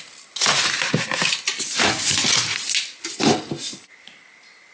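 Cookbooks being handled and pushed upright into a narrow gap on the kitchen work surface: covers scraping and rubbing against each other and the neighbouring bin and board, with a sharp knock about three and a half seconds in. The sound stops abruptly about four seconds in, leaving only a faint steady high hum.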